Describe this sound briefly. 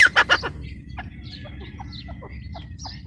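Grey francolin calling.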